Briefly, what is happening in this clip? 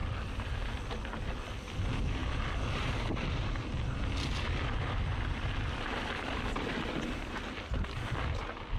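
Mountain bike rolling fast over dirt singletrack: a continuous rumble of wind buffeting the microphone, with tyre noise on the dirt and scattered clicks and rattles from the bike over bumps.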